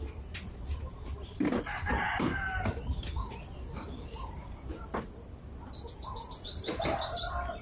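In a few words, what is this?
rooster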